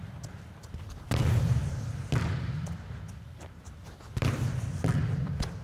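Football being kicked against a wall and rebounding: about five sharp thumps, the loudest about a second in and again near the end, each trailing a low boom.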